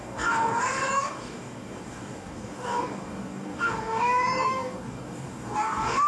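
A cat meowing: three drawn-out meows, the first and last rising in pitch, with a short faint one between them.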